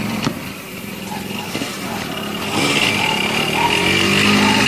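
Fireworks bursting high overhead from a fogueteiro balloon's firework rack: a sharp bang about half a second in, then a louder, steady hissing wash over the last two seconds.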